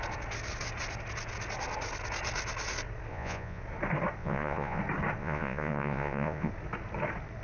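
A spoon scraping and knocking against a large stainless steel bowl as flour is stirred into thick fruit cake batter, in an irregular rhythm starting about four seconds in. Before that there is only a faint steady hum.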